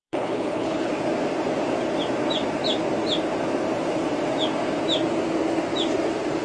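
Baby chicks peeping: short, high, falling peeps in small clusters, about seven in all, starting about two seconds in. Under them a steady, loud, noisy hum.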